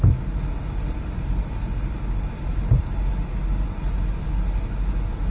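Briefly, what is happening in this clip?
Road noise inside a moving vehicle's cab.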